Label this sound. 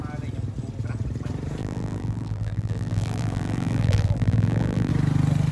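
motor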